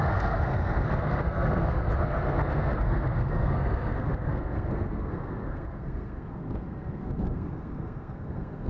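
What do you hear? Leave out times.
Boeing 767-300ER twin jet engines at takeoff thrust as the airliner rolls, lifts off and climbs away.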